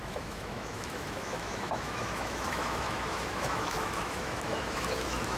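Rowboat being rowed on a lake: water washing and oar strokes with a steady low rush, and a few light knocks at irregular intervals, the sharpest about one and a half seconds in.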